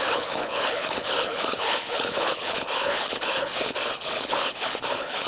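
Dogs panting and scuffling during a dog fight, with many small irregular clicks and scrapes and no barking.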